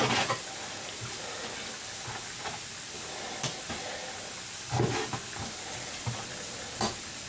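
Meat cleaver chopping chicken on the bone against a plastic chopping board: three sharp chops, the first lighter, coming in the second half about one and a half to two seconds apart.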